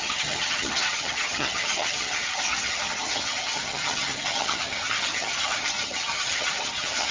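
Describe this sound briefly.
A steady stream of water pouring and splashing into the shallow water of an inflatable pool, an even rushing noise with no break.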